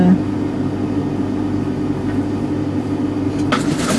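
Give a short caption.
Toyota industrial sewing machine: its motor hums steadily.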